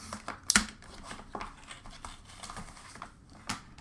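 A cardboard trading-card box being opened and its packaging handled: scattered clicks and light rustling, with a sharp snap about three-quarters of a second in and another near the end.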